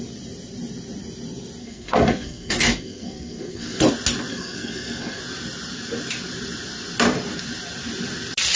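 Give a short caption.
Mackerel steaks frying in hot oil in a non-stick pan: a steady sizzle, with a metal spatula clicking against the pan a couple of times.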